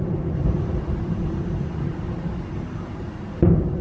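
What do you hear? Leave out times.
Aerial fireworks going off.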